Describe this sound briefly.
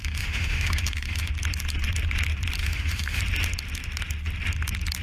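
Strong wind buffeting the microphone with a steady deep rumble, over an even hiss of wind and sea, while spray spatters onto the yacht's deck and the camera in many sharp pattering hits.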